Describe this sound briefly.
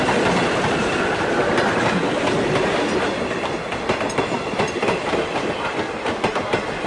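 Vintage passenger coaches rolling past close by, their wheels clacking over the rail joints in a dense run of ticks.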